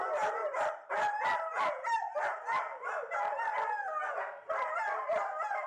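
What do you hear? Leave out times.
Three dogs howling together in a chorus, several wavering howls overlapping at once.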